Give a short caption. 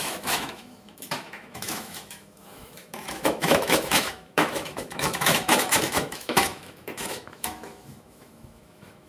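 Metal putty knife scraping loose plaster and old whitewash off a wall, in uneven bursts of rough scraping strokes with quieter pauses between.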